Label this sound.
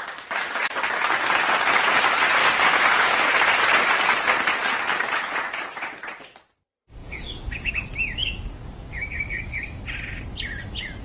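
applause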